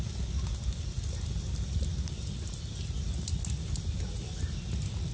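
Wood campfire crackling, with scattered small pops of the burning logs, the sharpest about three seconds in, over a steady low rumble.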